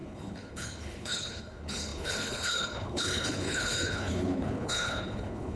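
Champagne glasses clinking together in a toast, clink after clink with brief ringing tones, starting about half a second in and going on until near the end.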